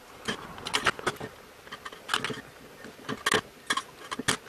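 Small side cutters snipping thin electrical wire: a scattered series of sharp clicks and snips, the two loudest about three and a half and four and a half seconds in, mixed with light handling of a small plastic model.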